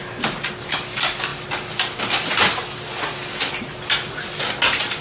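Light footsteps, scattered clicks and knocks on a wooden floor, and heavy fabric rustling as brown work overalls are taken down from a coat hook.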